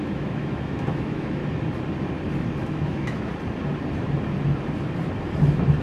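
Passenger train running, heard from inside the carriage: a steady rumble and low hum of the wheels and running gear, swelling a little louder near the end.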